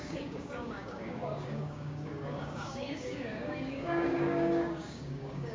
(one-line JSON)
{"title": "Transit Village, Boulder, CO, USA - Starbucks", "date": "2013-02-01 15:00:00", "latitude": "40.02", "longitude": "-105.25", "altitude": "1613", "timezone": "America/Denver"}